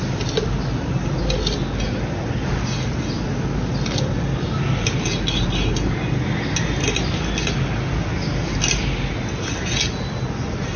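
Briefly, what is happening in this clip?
Cleaver slicing raw fish fillet on a plastic cutting board.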